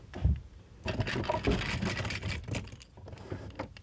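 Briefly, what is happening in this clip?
Small plastic toys clattering and rattling against each other as hands rummage through a cardboard box full of them: a couple of knocks.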